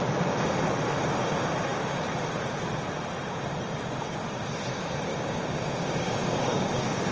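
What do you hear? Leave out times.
Pacific Ocean surf breaking and washing over shoreline rocks: a steady roar of rushing water that swells and eases slowly as the waves come in.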